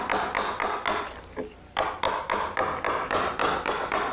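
Round wooden carver's mallet striking a carving gouge, driving it through the wood to rough out a relief carving. Sharp knocks about four a second, with a short pause a little over a second in.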